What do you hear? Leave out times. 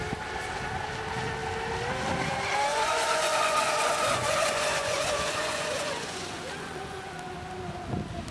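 High-revving whine of an RC speedboat's SSS 3674 2075kv brushless motor and surface prop under full power on 6S, rising and falling in pitch as the boat runs its passes.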